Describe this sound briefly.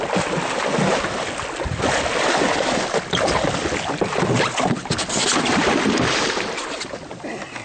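Water splashing and churning as a hooked tarpon thrashes at the surface beside the boat, in irregular surges.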